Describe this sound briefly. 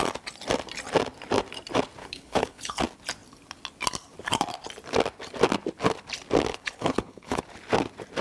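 Ice being crunched and chewed, close to the microphone: clear ice balls cracking and breaking between the teeth in a dense run of sharp crunches.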